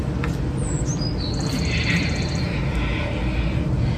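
A bird singing: a high, falling whistle about a second in, followed by a fast, high trill lasting about a second.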